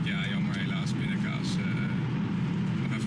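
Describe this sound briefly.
Steady in-cabin road and engine drone of a Volvo C30 T5 with its five-cylinder petrol engine, cruising at road speed.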